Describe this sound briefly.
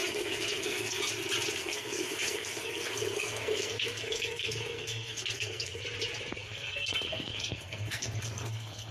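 Water spraying from a homemade shower head made from an LED bulb on a PVC pipe: a steady hiss of spray splashing, with scattered drips and patters.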